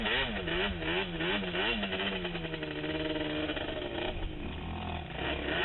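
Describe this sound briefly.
Quad (ATV) engine heard from the rider's seat while riding over sand, revving up and down with the throttle.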